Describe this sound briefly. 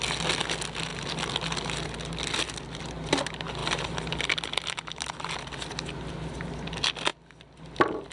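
Plastic bag crinkling and rustling with a cardboard box being handled, many small sharp crackles throughout, as a new part is unwrapped.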